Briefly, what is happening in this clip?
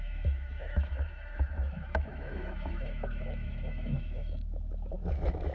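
A diver breathing underwater through a diving regulator.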